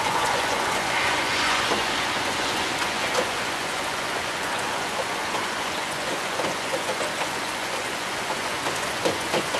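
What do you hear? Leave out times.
Heavy rain pouring steadily in a summer thunderstorm downpour.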